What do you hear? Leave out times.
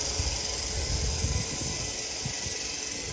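Radio-controlled Tamiya Clodbuster truck with electric motors running through snow: a steady motor-and-gear whine with hiss.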